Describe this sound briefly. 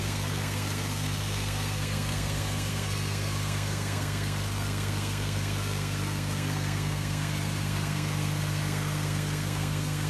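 Indoor water fountain pumps humming steadily, with water running and trickling as an even hiss behind the hum.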